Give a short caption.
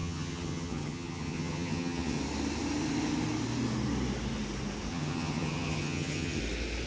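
Heavy rain falling steadily on a wet asphalt road, an even hiss throughout.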